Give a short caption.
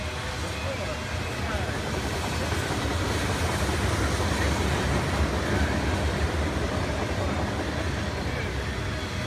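Norfolk Southern mixed freight train rolling past close by: the steady rumble and rattle of freight cars on the rails.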